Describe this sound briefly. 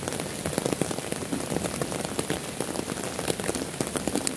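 Heavy rain falling steadily on leaves, ground and open lake water: a dense, even hiss of rain with many sharp individual drop ticks.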